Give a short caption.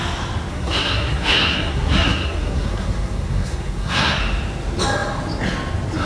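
Dancers moving and breathing on a stage: a few short, breathy bursts of noise over a low, steady room rumble.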